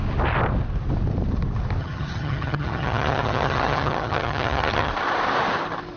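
Wind buffeting the helmet-camera microphone as the skier runs downhill, with the skis hissing and scraping over packed snow. The scraping gets louder from about two and a half seconds in, and the wind rumble drops away near the end as the skier slows.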